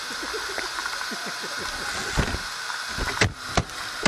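RC car running, heard on board: a steady drivetrain hiss with small rattling clicks from the chassis, then several sharp knocks in the last second and a half as the car hits and tips over.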